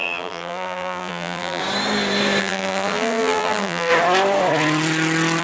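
World Rally Car's turbocharged four-cylinder engine at full effort on snow. The note holds, steps down and climbs again several times with the throttle and gear changes.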